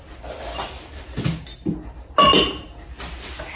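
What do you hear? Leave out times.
A few sharp metal clinks and knocks from the grooming arm and its hardware being handled.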